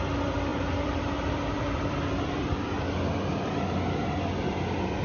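Building's standby generator running with a loud, steady drone and a low hum.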